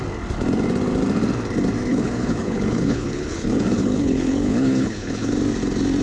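Yamaha 250 two-stroke dirt bike ridden along a dirt road, its engine revving up and down as the throttle is worked, with short drops in revs about three and a half and five seconds in.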